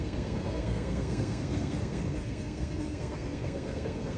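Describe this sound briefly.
CSX freight cars rolling steadily past at a grade crossing: a continuous low rumble of steel wheels on rail, with clickety-clack rattling that swells and eases as the cars go by.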